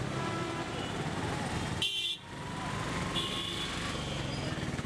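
Busy street traffic noise with short horn toots, one about two seconds in and another around three and a half seconds in.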